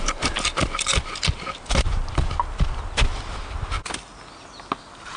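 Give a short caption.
Quick, irregular knocks and cracks of dry dead wood.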